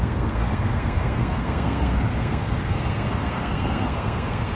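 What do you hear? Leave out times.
Street traffic with a steady hum of road noise.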